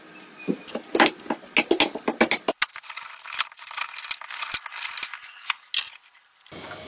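A knife cutting through a crusty baguette, the crust crackling and snapping in a quick run of crisp clicks that stops shortly before the end.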